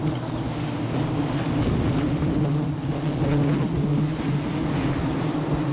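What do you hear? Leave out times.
A dense swarm of honey bees buzzing close around the microphone in a loud, steady drone.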